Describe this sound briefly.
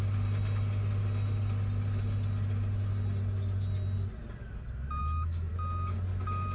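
Komatsu crawler bulldozer's diesel engine running with a steady low drone that dips and picks up again several times as it works dirt. Its reversing alarm beeps in three bouts of five to seven evenly spaced beeps as it backs up between pushes.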